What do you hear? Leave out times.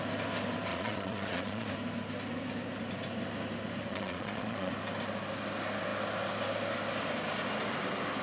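Case IH Puma 180 tractor's diesel engine running steadily under load, pulling a front-mounted crop roller and a Great Plains no-till grain drill through a standing cover crop.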